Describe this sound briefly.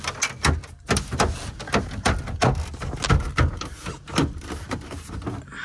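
Replacement top dash panel of a 2002 Chevy Avalanche being pressed down by hand into its clips.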